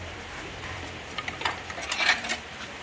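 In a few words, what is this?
tool handling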